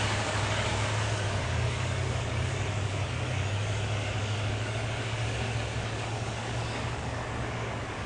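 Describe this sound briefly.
Vehicle engines running as cars drive slowly along a snow-covered road.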